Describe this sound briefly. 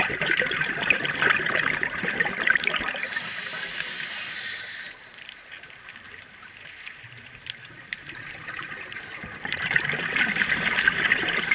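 Scuba regulator exhaust bubbles heard underwater.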